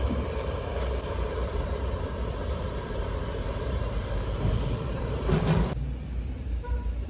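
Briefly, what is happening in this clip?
Handheld butane torch and gas ring burner running together with a steady rushing flame noise while heating a small copper sheet.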